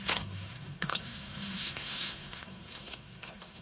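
Paper being lifted and handled on a craft mat: a few light taps, then a sliding rustle of paper a little under two seconds in.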